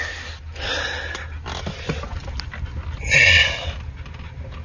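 Husky breathing and sniffing close to the microphone, with one louder huff about three and a half seconds in, over a steady low hum.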